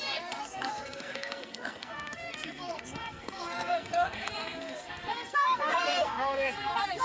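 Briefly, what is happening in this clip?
Several spectators shouting and cheering encouragement at a runner, their voices overlapping.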